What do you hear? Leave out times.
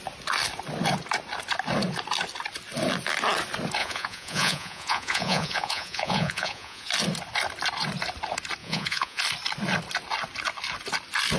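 Giant panda eating a fresh bamboo shoot.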